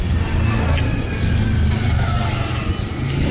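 City street ambience: a steady low rumble of road traffic going by.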